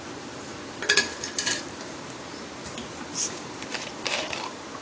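A few light clinks and taps of a utensil against a dish, scattered through a few seconds, while salt is added to raw chicken strips in a bowl; quiet room tone between them.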